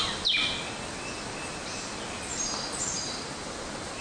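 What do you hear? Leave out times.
A songbird singing loud, fast runs of sharp down-slurred notes.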